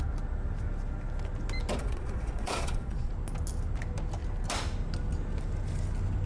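Shop cash register being worked, its cash drawer open: a run of clicks and sharp clacks, the loudest about two and a half and four and a half seconds in, over a steady low hum.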